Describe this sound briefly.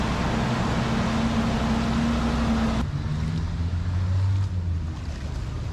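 Rain falling with a motor engine running, a steady low hum under the hiss.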